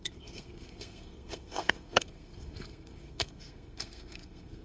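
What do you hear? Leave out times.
Irregular clicks, crackles and rustling scrapes of gloved hands working soil, dry leaves and small plastic plant pots.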